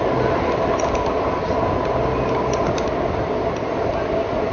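Riding sounds of a Rad Power RadMini electric bike rolling on a paved path: a steady faint hum with irregular light clicks and ticks, likely from the bike and its handlebar-mounted gear.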